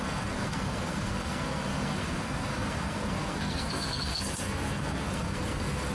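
Mallard ducklings peeping: a quick run of short, high peeps about three and a half seconds in, over a steady low rumble.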